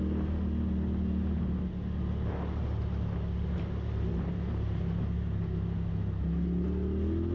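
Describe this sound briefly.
Polaris RZR Turbo side-by-side being driven along a dirt trail, its engine running steadily.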